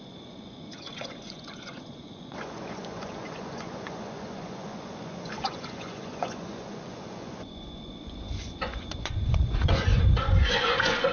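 Liquid being poured into a cooking pot (vegetable broth and coconut milk going in with rice), with a few light knocks of containers. The handling gets louder in the last few seconds.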